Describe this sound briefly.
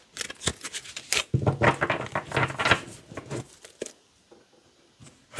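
A deck of oracle cards being shuffled by hand.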